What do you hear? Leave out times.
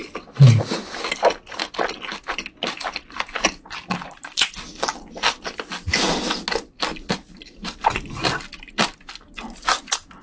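Close-miked chewing of a mouthful of bibimbap: a dense, irregular run of wet mouth smacks and crunches.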